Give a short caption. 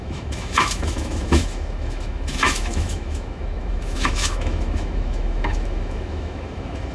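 Knife cutting vegetables on a wooden chopping board: scattered sharp taps of the blade on the board.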